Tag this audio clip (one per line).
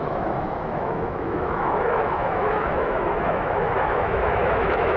plane
aviation
military
fighter